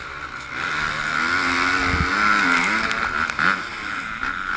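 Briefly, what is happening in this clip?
Yamaha YZ250F single-cylinder four-stroke motocross engine running hard under the rider, its pitch climbing and dropping in repeated surges as the throttle is worked. Wind rumble over the onboard microphone.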